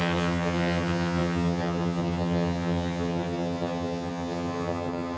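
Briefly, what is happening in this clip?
Powerboat engines running at speed as boats pass through choppy water, their hulls slapping and throwing spray, with wind on the microphone.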